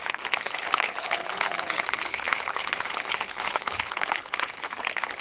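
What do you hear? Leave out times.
A crowd applauding.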